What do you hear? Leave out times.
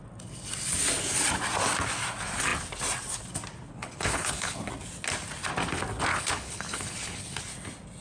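A paper instruction sheet rustling and crinkling as its pages are handled and turned, with sharp crackles of the paper.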